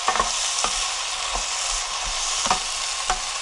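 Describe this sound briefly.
Fish cakes, shishito peppers, onion and carrot sizzling in a hot frying pan while being stir-fried with a spatula: a steady hiss of frying, broken by about a dozen irregular light knocks and scrapes of the spatula against the pan.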